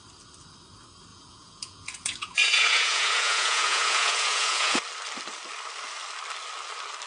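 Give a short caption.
A few sharp clinks and clicks.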